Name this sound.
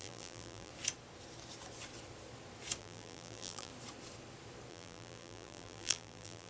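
playing cards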